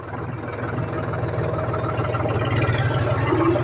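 John Deere 5050D tractor's three-cylinder diesel engine running, heard from the driver's seat, getting steadily louder over the first couple of seconds.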